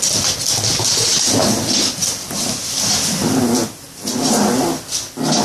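Bichon frise puppies play-fighting: irregular bouts of small puppy growls and whines, with scuffling, coming and going every second or so.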